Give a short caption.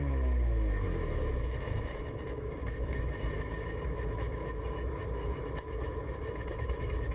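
Formula Mazda race car's Mazda rotary engine, heard onboard, idling with a couple of short throttle blips.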